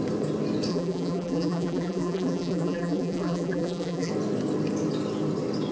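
Newborn Ragdoll kitten suckling and mouthing at its own paw: faint, irregular wet clicks, several a second, over a steady low hum.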